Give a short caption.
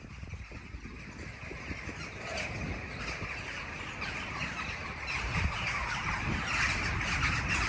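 A large flock of crows cawing and calling overhead, many voices overlapping.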